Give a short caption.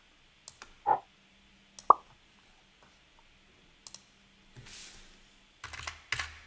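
Several separate sharp clicks of a computer mouse as it is worked on a desk.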